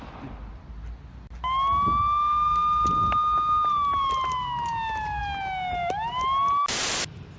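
A siren wailing: a loud, steady high tone starts abruptly, slides slowly down in pitch, then swings quickly back up. It is cut off near the end by a short, loud burst of noise.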